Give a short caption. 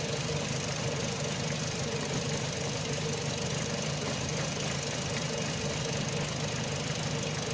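Renault Megane Mk1 16-valve four-cylinder petrol engine idling hot with a very rough idle, the engine shaking. There are no fault codes, and the short-term fuel trim sits far negative, around −50 to −80%.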